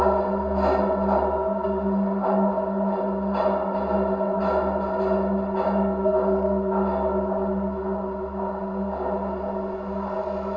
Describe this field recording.
metal pedestrian bridge from tram to metro station, above the motorway, (Sony PCM D50, DIY contact mics)